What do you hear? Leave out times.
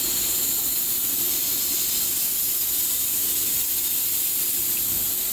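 Steady machinery noise of an insulating glass production line, with a strong hiss of air over the top.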